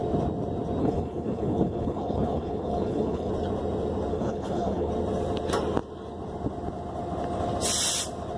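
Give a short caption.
HGMU-30 EMD diesel-electric locomotive idling close by, a steady engine hum.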